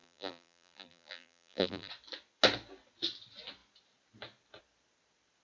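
A run of short knocks and scrapes from a cardboard trading-card box being handled, about a dozen in all, the loudest about two and a half seconds in. They stop a little past four and a half seconds in.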